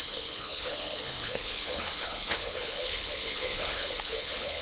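Gas torch flame hissing steadily as it heats sheet metal to a red glow.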